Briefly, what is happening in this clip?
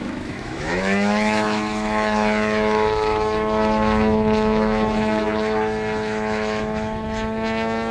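Petrol GP 123 engine with MTW RE2 tuned pipes driving the propeller of a Pilot RC Laser 103 aerobatic model plane, its pitch sweeping up and down as the throttle is worked through aerobatic manoeuvres.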